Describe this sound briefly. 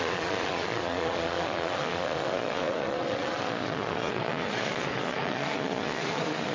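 A field of IMCA Modified dirt-track race cars running at racing speed, their V8 engines blending into one loud, steady drone that wavers in pitch as drivers lift and accelerate through the turns.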